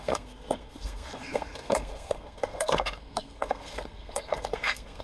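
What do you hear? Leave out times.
Irregular small plastic clicks and taps of fingers working the retaining clip and wire-harness connector in a Tesla Model 3 center-screen mount, working it loose.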